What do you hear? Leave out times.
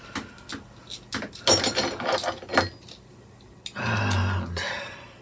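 Small metal hardware, a 5 mm bolt and nut, clicking and clinking as it is handled in the fingers.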